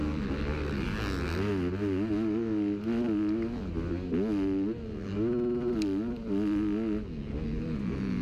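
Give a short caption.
Motocross dirt bike engine revving hard, its pitch climbing and dropping back again and again as the throttle is worked.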